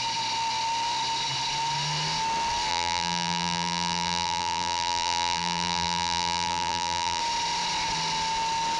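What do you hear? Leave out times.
Ducati 1198 superbike's L-twin engine at full throttle, heard from onboard, with a high whine.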